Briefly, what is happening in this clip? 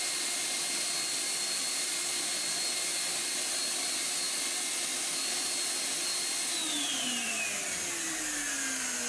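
Shop vacuum running with a steady high motor whine, sucking metal chips out of freshly machined intake valve guide bores in a cylinder head.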